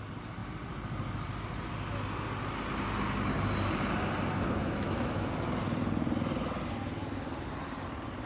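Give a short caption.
Hindustan 50 hp tractor's diesel engine running, heard from the driver's seat.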